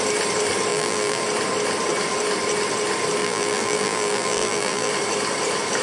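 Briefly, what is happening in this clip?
Electric fan running: a soft, continuous rushing noise with a steady hum, unchanging throughout.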